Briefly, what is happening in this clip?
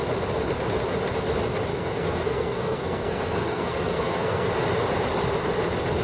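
Diesel railcar heard from inside the passenger cabin, running at steady speed. Engine and wheels on the rails make a continuous, even rumble.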